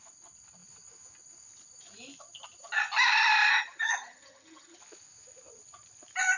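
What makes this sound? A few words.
junglefowl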